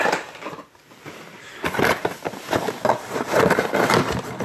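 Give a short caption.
Cardboard box and packaging being handled.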